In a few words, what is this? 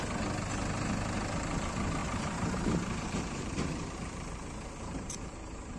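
backhoe loader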